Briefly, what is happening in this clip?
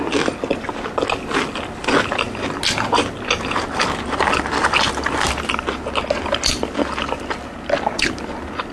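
Biting, crunching and chewing crispy deep-fried street food.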